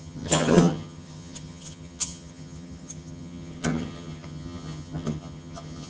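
Scattered light metallic clicks and ticks of cleco pliers setting cleco fasteners through a hydrofoil and an outboard's anti-ventilation plate, with a brief louder scraping burst about half a second in.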